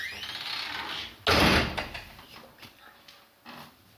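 A single sudden loud thump about one and a half seconds in, fading away over about half a second, followed by a few faint soft knocks.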